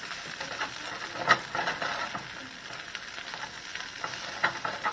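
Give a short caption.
Green beans and bread crumbs sizzling faintly in olive oil in a stainless skillet as the crumbs brown.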